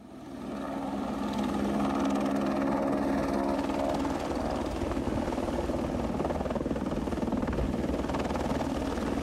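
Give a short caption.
Helicopter flying.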